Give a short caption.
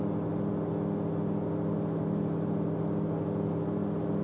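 Magni Gyro Orion M24 gyroplane's engine and pusher propeller running at a steady cruise in flight, a loud, even drone heard from inside the enclosed cabin.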